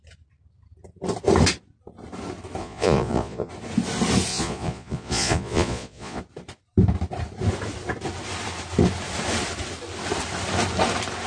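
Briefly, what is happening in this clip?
Cardboard box flaps and bubble wrap rustling and crinkling as packaging is pulled open by hand.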